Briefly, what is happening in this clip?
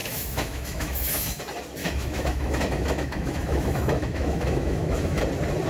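Sri Lanka Railways train running along the track: a steady rumble of the wheels and carriage with quick clattering clicks over the rails.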